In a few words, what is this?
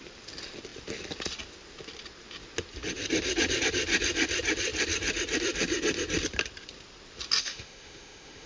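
hand saw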